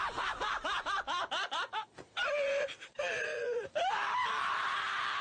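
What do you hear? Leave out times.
A loud scream-like wail. First it warbles quickly up and down in short breaks.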